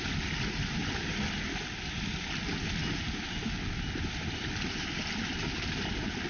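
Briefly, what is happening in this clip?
Wind rumbling on the microphone over the wash of the sea against rocks.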